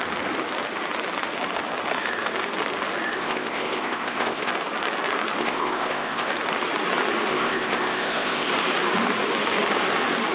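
Steady patter of light rain: a fine, even hiss dotted with many small drop ticks, growing a little louder in the second half.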